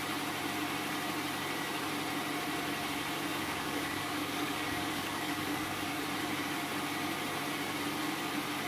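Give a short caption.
Bandsaw sawmill running with a steady, unchanging mechanical noise.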